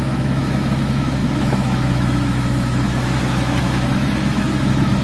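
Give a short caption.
Hydraulic crawler excavator's diesel engine running steadily as the machine works in deep water and mud.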